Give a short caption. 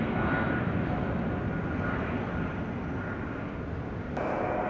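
Airbus A380 jet engines running as the airliner passes.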